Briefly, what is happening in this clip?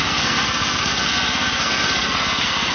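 Small engine of a 7¼-inch gauge BR Class 03 outline miniature locomotive running steadily as the loco travels along the track.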